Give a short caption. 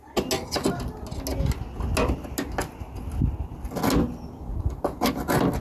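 Butter knife prying at the clips of a car door's outer window weather strip: irregular sharp clicks and scrapes of metal on metal.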